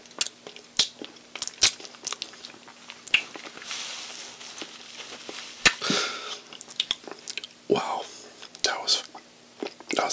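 Close-miked wet mouth sounds of licking hot-wing sauce off the fingers and smacking the lips, a string of sharp clicks. In the middle comes a softer stretch of rubbing as a cloth wipes the mouth.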